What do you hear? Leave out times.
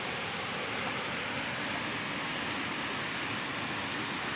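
Waterfall plunging into a rock pool, a steady, unbroken rush of water.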